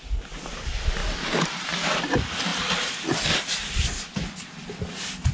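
Scuffing and rustling of a man squeezing through a narrow stone passage: clothing brushing and scraping against the rock walls and bare feet shuffling on stone, with irregular soft knocks. The sound is busiest in the middle.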